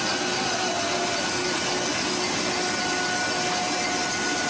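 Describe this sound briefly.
Plastic pipe extrusion line running.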